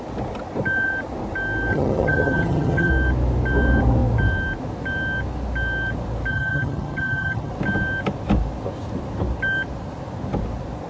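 Suzuki Jimny JB64's reverse warning beeper sounding in the cabin while the vehicle is in reverse, about one and a half even beeps a second for some seven seconds, then a single beep again near the end. Under it the small three-cylinder turbo engine runs low and swells about two and a half to three and a half seconds in, and there is a sharp knock a little past the middle.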